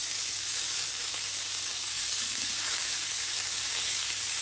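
Hot dogs and sausages sizzling steadily in hot oil in a nonstick frying pan as they are turned with tongs.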